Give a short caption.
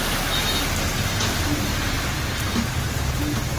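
Steady rain falling on a paved road and leaves, an even hiss.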